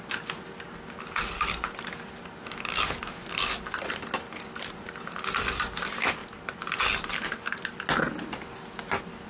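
Paper handling at a desk: a glue tape runner rolled across the back of a card and the card pressed and rubbed onto a journal page. Short swishes mixed with scattered sharp clicks and taps.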